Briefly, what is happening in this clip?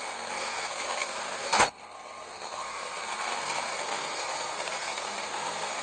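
Petrol brush cutter running under load as its blade cuts weeds and grass.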